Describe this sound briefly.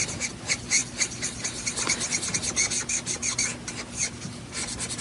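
Stampin' Blends alcohol-based marker tip rubbing on cardstock in faint, quick repeated strokes as colours are blended into a stamped flower.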